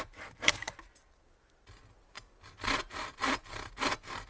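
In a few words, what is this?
bow saw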